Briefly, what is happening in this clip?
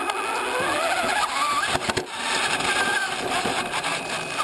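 Radio-controlled car's motor and drivetrain running, heard close up from a camera mounted on the car, its whine rising and falling in pitch as the throttle changes.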